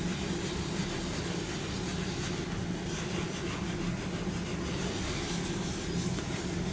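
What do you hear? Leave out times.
Cloth rubbing over the leather shell of a WW1 pickelhaube helmet as it is cleaned, a soft, steady scrubbing.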